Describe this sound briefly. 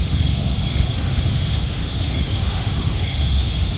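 Outdoor ambience.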